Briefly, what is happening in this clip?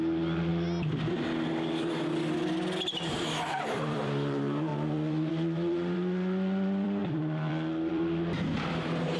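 Škoda Fabia Rally2 rally cars, turbocharged 1.6-litre four-cylinders, passing one after another at racing speed. The engines rev hard, climbing in pitch and dropping sharply at each gear change or lift, several times over.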